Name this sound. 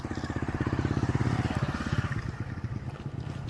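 motorcycle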